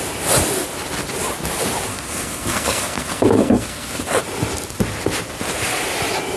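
Loose pillow stuffing being pushed by hand into the corners of a large fabric pillow cover: irregular rustling and scrunching of fabric and fibre, with soft knocks and one louder thump about three seconds in.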